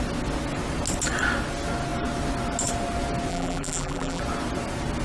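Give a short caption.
Computer mouse button clicks.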